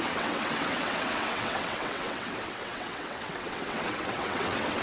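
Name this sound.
sea waves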